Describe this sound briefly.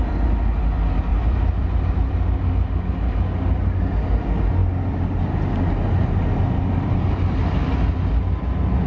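TasRail diesel locomotives 2054 and 2051 hauling a freight train, their engines running with a deep, steady rumble.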